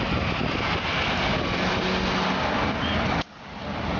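BMW M3 engine running hard as the car is driven in tight turns. About three and a half seconds in, the sound drops suddenly and builds back up over the next second.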